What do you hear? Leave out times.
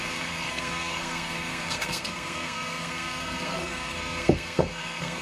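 Woodworking machinery running steadily with a constant motor hum.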